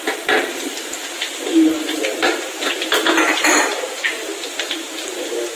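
Slotted metal spatula scraping and clicking against a steel wok as minced garlic is stirred in oil. There are a handful of separate scrapes and knocks, about a second apart.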